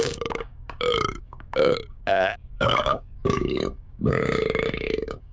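A string of about nine long, pitched burps belched to a tune, like a sung anthem, with the last one the longest.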